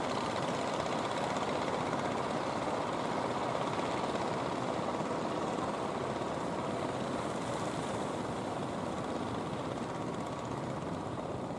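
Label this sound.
boat engine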